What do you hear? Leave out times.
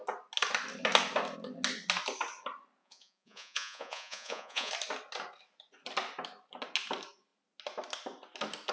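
Clear plastic blister packaging crinkling and crackling in irregular bursts as hands work an action figure and its accessories free of the tray, with short pauses between handlings.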